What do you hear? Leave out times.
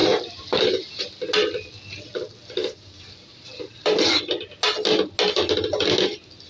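Wooden spatula scraping and knocking against a pan in irregular strokes while stir-frying a shredded chicken filling.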